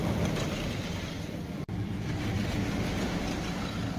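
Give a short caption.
Intamin steel roller coaster train (Velocicoaster) running along its track on a test run: a steady rushing rumble of wheels on rail that swells louder.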